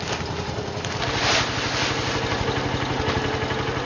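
Small farm tractor engine idling steadily. About one and a half seconds in comes a brief rustling hiss of granular fertilizer being poured from a sack.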